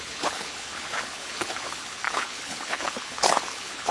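Footsteps on a gravel path at a walking pace: short crunches about every half second, the loudest about three and a half seconds in.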